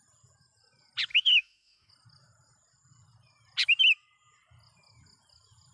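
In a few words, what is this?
bulbul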